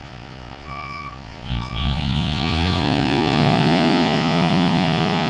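Two short high beeps, then a heavy truck's engine revving up and holding at high revs as trucks pull a bogged-down truck out of mud.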